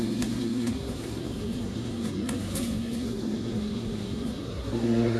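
Hydraulic scrap-metal baler's power unit running with a steady hum. About four and a half seconds in, a louder, deeper hum comes in as the hydraulics take load.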